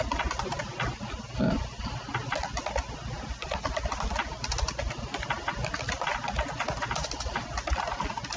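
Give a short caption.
Computer keyboard typing: quick, irregular key clicks as text is typed.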